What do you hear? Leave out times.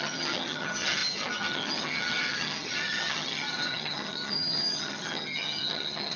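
Tracked demolition excavator working on a steel building frame.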